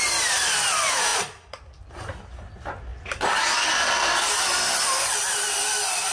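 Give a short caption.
Craftsman V20 cordless 7-1/4-inch circular saw crosscutting a thick, dense wooden beam at full depth.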